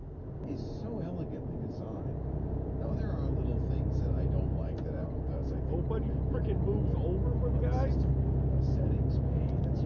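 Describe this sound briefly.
Car cabin noise picked up by a dashboard camera.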